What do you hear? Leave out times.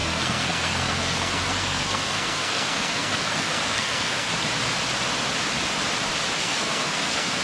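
Small waterfall pouring down a rock face onto rocks below, a steady rush of falling water.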